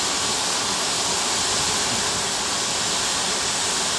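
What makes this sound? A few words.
jet engine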